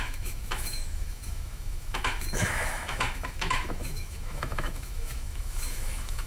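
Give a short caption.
Light metallic clicks and clinks from hands working the belt and outer face onto a scooter's CVT variator.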